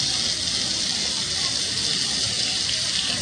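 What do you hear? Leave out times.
A steady high-pitched hiss that stays even throughout, over a faint low rumble.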